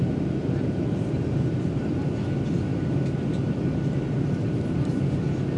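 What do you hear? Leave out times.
Steady engine and airflow noise of a Boeing 737-900ER airliner: a constant low rush with a faint steady whine above it.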